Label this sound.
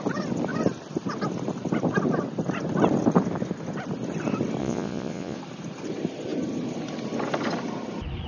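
wood shavings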